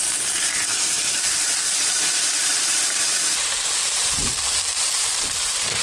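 Tenderloin steak sizzling steadily as it sears in an enameled cast-iron skillet with garlic cloves, with a few soft thumps about two-thirds of the way through.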